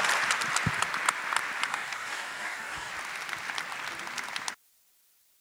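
Audience applause, many hands clapping, slowly fading, then cutting off abruptly to dead silence about four and a half seconds in.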